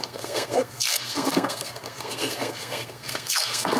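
Painter's tape being ripped off the roll twice, short rasping tears about a second in and again near the end, with softer handling of the tape on a small wooden box between.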